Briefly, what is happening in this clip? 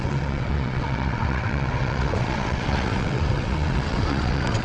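A boat's engines running steadily, a low even drone with water and air noise over it.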